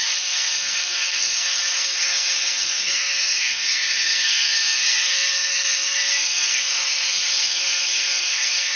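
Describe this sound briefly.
Corded angle grinder running steadily, its disc grinding rust off a small anvil.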